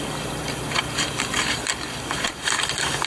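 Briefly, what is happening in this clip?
A paper fee envelope rustling and crinkling in quick, irregular ticks as it is handled and pushed into the slot of a fee box.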